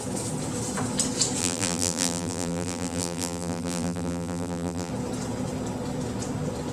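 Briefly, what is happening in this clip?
Fingers pressing and rubbing aluminium foil tape down along the edge of an insulated glass pane.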